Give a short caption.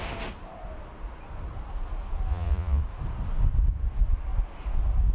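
Gusty wind buffeting the microphone, a loud uneven low rumble, with a few sharp clicks from the compound bow being handled and drawn.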